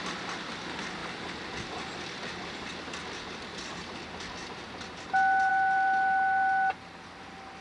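Amtrak passenger train rolling away on the rails, its wheels clicking over rail joints as the sound fades. About five seconds in, a loud steady single-pitched tone sounds for about a second and a half and cuts off sharply, leaving a faint trace of the same pitch.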